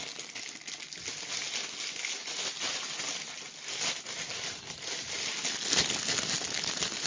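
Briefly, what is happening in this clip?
Crinkling and rustling of packaging wrap being handled and pulled open.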